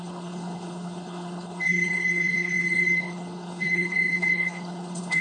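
IFB microwave convection oven's keypad beeping as it is set and started: one long beep about two seconds in, a quick run of short beeps a second or so later, and one more short beep near the end. A steady low hum runs under them and stops near the end.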